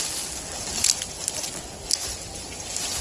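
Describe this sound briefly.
Frost-killed pepper plants being pulled and handled: scattered clicks and rustles of stems, leaves and clumps of root soil, with a few short calls from poultry.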